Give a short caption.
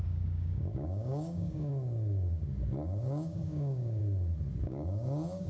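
Nissan Livina engine idling.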